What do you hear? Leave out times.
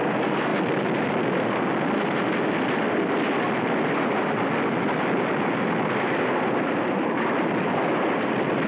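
Sustained, dense battle noise of rapid machine-gun fire, steady in level throughout, on an old sound-film track with no high end.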